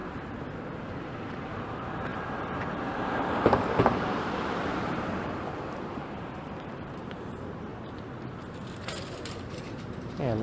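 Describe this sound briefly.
Steady city street traffic.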